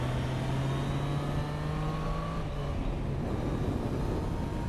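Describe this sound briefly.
Triumph Street Triple RS's 765 cc inline-three engine running under way, its note climbing and dropping back several times as the rider works through the gears, with wind rushing over a helmet microphone.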